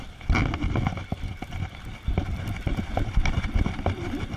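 Irregular knocks, taps and clicks of a baitcasting reel and rod being handled close to the microphone, with a hard knock about half a second in.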